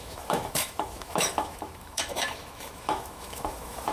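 Irregular sharp metal clicks and clinks from a wrench and two-jaw puller as the puller screw is turned, drawing a seized lawnmower blade adapter off the crankshaft.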